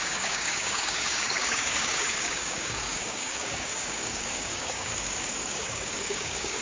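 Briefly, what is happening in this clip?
Steady rush of water from a waterfall and its stream.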